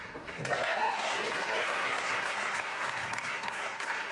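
A hall audience applauding. A single rising whoop from one person rings out about a second in.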